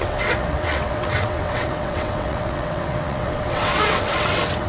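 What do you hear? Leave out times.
Typewriter being loaded with paper.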